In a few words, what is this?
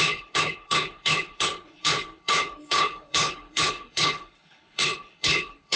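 hammer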